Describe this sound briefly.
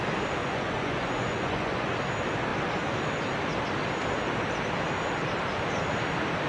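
Steady rushing of the Nagara River's flowing water, swelling a little now and then.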